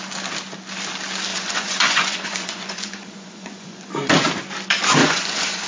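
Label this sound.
plastic bag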